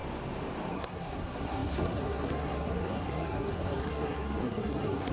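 A Neoplan AN459 articulated bus's Caterpillar C9 ACERT diesel engine runs with a steady low hum, heard from inside the passenger cabin. The hum grows a little louder about one and a half seconds in. A short, loud thump comes near the end.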